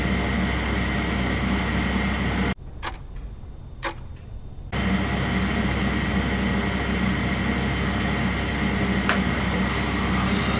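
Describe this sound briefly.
Steady room noise: a constant hiss with a low hum and a thin high whine.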